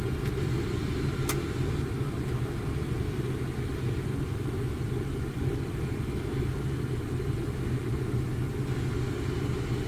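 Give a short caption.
Steady rumble of a Boeing 747 flight deck in flight: airflow and engine noise heard inside the cockpit, deep and unchanging.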